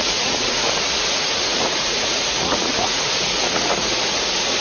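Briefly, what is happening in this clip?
Waterfall pouring into a rock pool: a steady, unbroken rush of falling water.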